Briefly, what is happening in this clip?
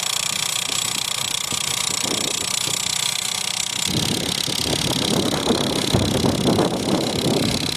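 Wintex MCL3 automatic soil sampler running steadily on its small engine.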